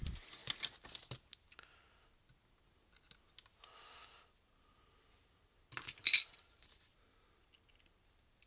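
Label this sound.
hand tools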